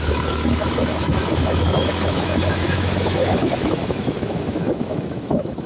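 Motorcycle engine running under way, a steady low hum with wind buffeting the microphone and road noise from the ride. The engine hum drops away about three and a half seconds in.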